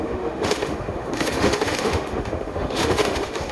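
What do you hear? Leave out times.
Wind and road noise from an electric motorcycle riding down a city street, with no engine sound, only a steady rushing.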